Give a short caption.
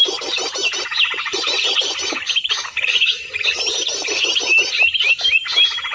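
Small birds chirping and twittering without pause, a dense stream of rapid, high, repeated notes.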